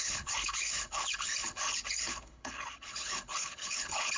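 Flat hand file rasping in quick back-and-forth strokes across the steel side plate of a Browning 1919 receiver, dressing the hot-set rivets flush with the plate. The strokes pause briefly about two and a half seconds in.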